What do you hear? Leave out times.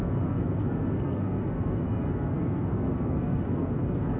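Steady cabin noise inside a Boeing 737-800 in flight: the even drone of its CFM56-7B jet engines and the rush of air past the fuselage, with a low hum running through it.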